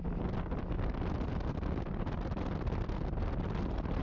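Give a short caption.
Steady wind noise on the microphone from riding a Yamaha MT-09 Tracer motorcycle, with the bike's three-cylinder engine running faintly underneath.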